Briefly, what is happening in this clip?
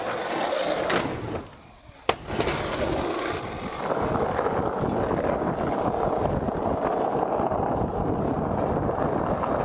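Skateboard wheels rolling over smooth pavement, with sharp clacks of the board popping and landing several times as tricks are done.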